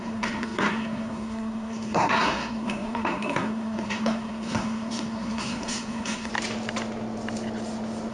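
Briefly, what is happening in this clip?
English bulldog puppy chewing on a bowl and knocking it about the tile floor.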